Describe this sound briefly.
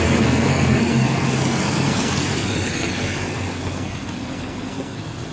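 A motor vehicle drives through standing floodwater on the road and passes close by.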